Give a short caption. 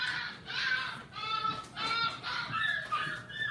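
Golden retriever puppies whining and crying.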